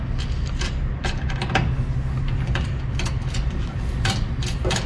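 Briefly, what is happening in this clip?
Irregular metallic clicks and clinks as a KF25 clamp and a corrugated stainless steel bellows hose are handled and fitted onto a vacuum port. A steady low hum runs underneath.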